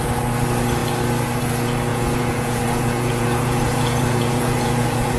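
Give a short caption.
Crankshaft grinder running steadily, grinding a journal on a BSA A65 crankshaft to final size: a steady motor hum with a hiss over it.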